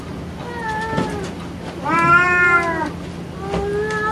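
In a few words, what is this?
cat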